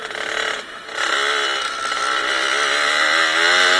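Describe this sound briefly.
Suzuki RM65 small two-stroke dirt bike engine, heard from the bike itself while riding.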